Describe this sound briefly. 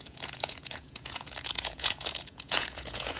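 Foil wrapper of a Panini Prizm basketball card pack being torn open and crinkled.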